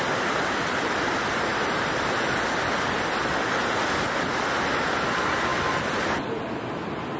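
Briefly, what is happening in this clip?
Steady rush of splashing water from a large plaza fountain.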